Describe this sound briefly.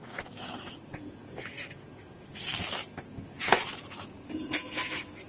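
Crocheted cotton handle and bag fabric rustling and scraping as the handle is pulled through the stitches. There are a few short bursts.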